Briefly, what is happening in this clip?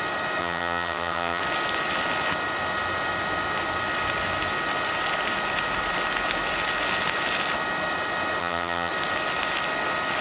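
Stick (MMA) welding arc from a Minleaf ZX7-250 IGBT DC inverter welder set at 140 amps, crackling and sizzling steadily as the electrode burns on rusty scrap steel. A few steady high whining tones run through it, with an occasional sharper crackle.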